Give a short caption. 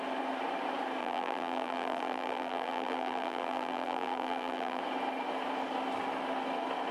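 Milling machine's powered vertical feed raising the table: a steady motor hum with a constant tone that starts and stops abruptly.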